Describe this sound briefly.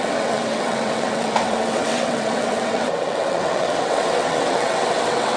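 Handheld hair dryer blowing steadily with a low hum under the airflow. There are a few brief ticks.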